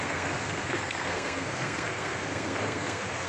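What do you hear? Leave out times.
Heavy rain falling steadily, an even hiss with faint scattered drip ticks.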